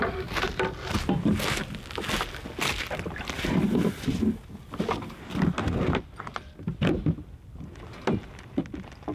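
Gear being loaded and shifted around inside a canoe: irregular knocks, clunks and rustling against the hull, with a few heavier thuds about three and a half seconds in.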